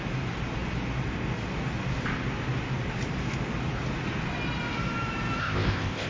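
Steady low rumble and hiss of supermarket background noise, with a faint brief tone about four and a half seconds in.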